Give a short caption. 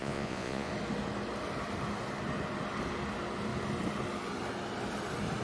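Harbour ambience: a steady low drone of ship engines and machinery over a wash of wind noise on the microphone.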